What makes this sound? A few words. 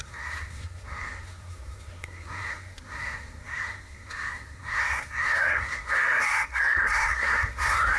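crow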